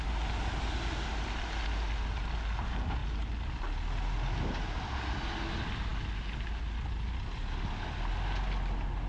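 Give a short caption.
Heavy diesel earthmoving machinery, a bulldozer and dump trucks, running steadily under load.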